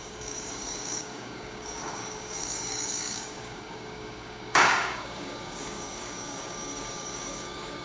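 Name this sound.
surface grinder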